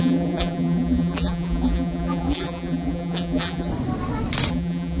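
Tools being set down one at a time on a ceramic tile floor, scissors among them: about five sharp clacks of metal and plastic on tile, spread over a few seconds.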